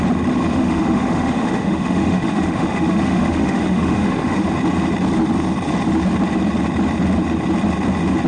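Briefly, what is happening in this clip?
Yamaha Midnight Star 1300's V-twin engine running steadily as the motorcycle cruises at an even speed, heard from the rider's position.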